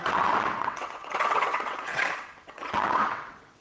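Paintballs clattering as they drop out of a First Strike T15 magazine into a plastic tub of paintballs. They come in several rattling bursts, with a sharp click near the end.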